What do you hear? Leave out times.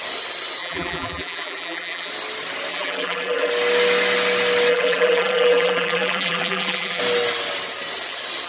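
Angle grinder clamped in a vise, running steadily with a whine while a steel knife blade is ground against its spinning disc. The sound breaks off briefly a couple of times.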